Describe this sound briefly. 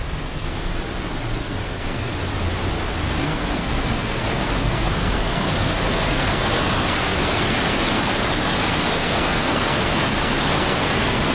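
The Rhine Falls, a large waterfall: a loud, steady rush of crashing water.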